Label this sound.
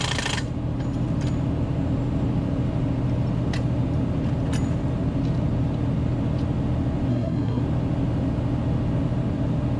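impact wrench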